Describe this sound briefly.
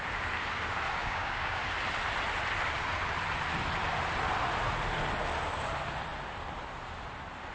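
Steady roar of freeway traffic passing close by: tyre and engine noise from a continuous stream of vehicles, swelling and easing a little as they go past.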